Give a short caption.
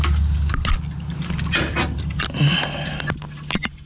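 Sharp metallic clicks and clinks, scattered irregularly, as an oil filter is worked loose by hand under a car.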